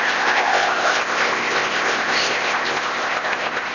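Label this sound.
applause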